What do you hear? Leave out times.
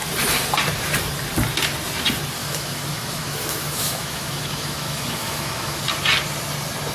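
English bulldog snorting and snuffling in short, irregular sounds.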